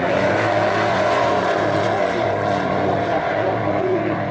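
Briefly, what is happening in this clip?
Two drag-racing cars launching off the line and accelerating hard down the strip, engines at full throttle.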